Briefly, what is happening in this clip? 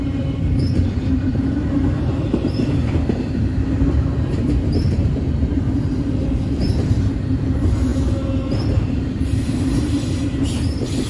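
Freight train rolling past.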